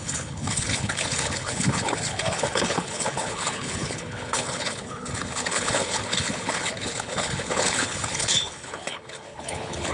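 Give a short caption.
Armoured buhurt fighters trading blows.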